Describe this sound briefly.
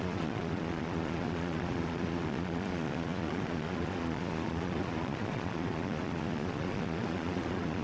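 Steady roar of Niagara Falls and the rushing, churning river water below it, an even rush of water.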